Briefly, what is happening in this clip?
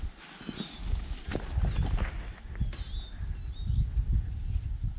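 Small birds giving short, curling chirps.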